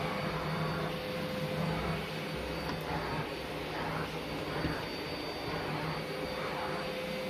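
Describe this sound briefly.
FCM Soteco commercial tub vacuum cleaner, freshly repaired, running with a steady whine while its floor tool works the carpet.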